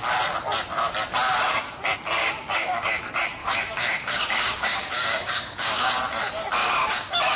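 Flamingos honking: a continuous run of short calls, several a second, overlapping one another without a pause.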